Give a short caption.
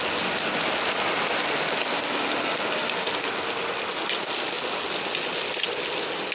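Thick slices of meat sizzling steadily in a cast-iron skillet on top of a wood-burning tent stove, a continuous high hiss with scattered small pops.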